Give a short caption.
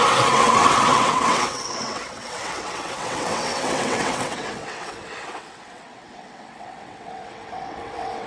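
JR East E257 series electric express train passing close by on curved track.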